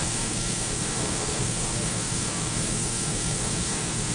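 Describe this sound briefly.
Steady hiss with a low, constant hum and no distinct sound over it: the noise floor of an old VHS tape soundtrack.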